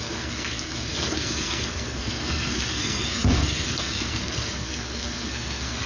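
Kitchen faucet running steadily into a metal sink. A single dull thump sounds just past halfway.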